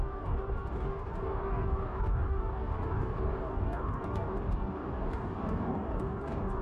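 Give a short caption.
Fat-tire e-bike riding along a road: a steady whine from the bike, with its pitch easing slightly lower, over a low wind rumble on the microphone and scattered light ticks.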